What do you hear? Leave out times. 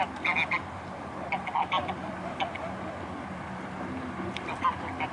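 Mute swans calling with loud, nasal honks.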